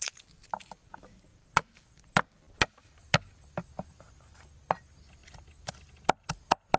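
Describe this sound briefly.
A cleaver mincing raw meat on a wooden chopping board.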